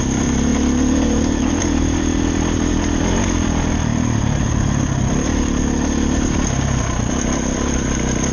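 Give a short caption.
Dirt bike engine running under way on a trail, the revs rising and falling with the throttle.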